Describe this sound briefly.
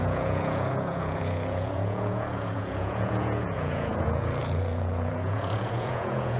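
Audi quattro cars' engines revving up and down again and again as they slide and spin on snow.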